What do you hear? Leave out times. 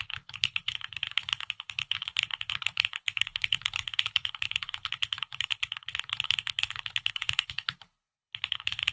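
Steady fast typing on a Mode65 custom mechanical keyboard with lubed Gateron Ink Black linear switches, a POM plate and GMK keycaps: a dense stream of key clacks.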